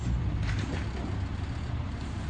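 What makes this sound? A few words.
garbage truck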